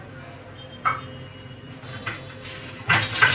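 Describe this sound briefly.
Dishes and kitchen utensils clinking and clattering as they are handled, in short bursts.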